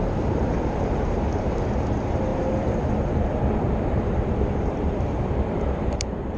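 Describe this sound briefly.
Wind buffeting an open-air microphone: a steady low rumble.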